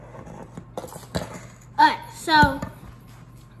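A few light knocks and handling noises about a second in, then two short, loud voiced exclamations from a girl about halfway through, and her speech beginning right at the end.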